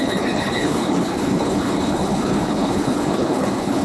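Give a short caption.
Steady mechanical rumble and hum of railway station ambience.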